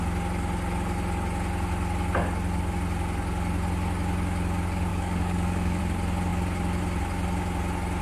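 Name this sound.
engine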